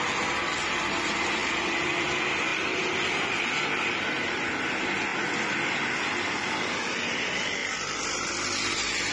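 Engines of a pack of Power Stock class race cars running at speed, a loud steady drone of several engines together.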